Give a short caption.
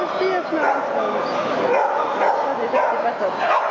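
Many dogs barking and yipping at a dog show, with short sharp barks scattered all through, over the steady chatter of a crowd in a large reverberant exhibition hall.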